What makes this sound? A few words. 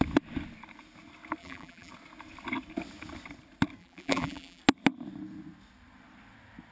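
boat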